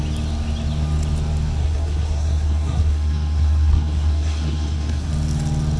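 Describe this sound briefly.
An engine running steadily with a low hum.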